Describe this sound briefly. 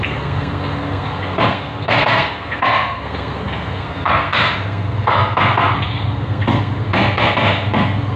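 Kitchen cookware and utensils being handled: irregular knocks and clatters with short scraping rattles in between.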